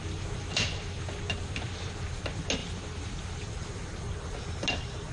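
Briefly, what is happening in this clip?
Sharp, irregular metal clicks and taps from inside the door's stile as a hand fishes for the broken flush bolt.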